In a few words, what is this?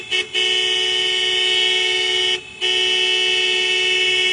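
car horn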